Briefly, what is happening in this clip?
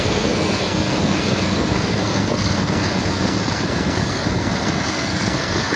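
Farm tractor's diesel engine running steadily under load as it pulls a ROC RT 1000 windrow merger through cut wheat, together with the machinery's steady noise.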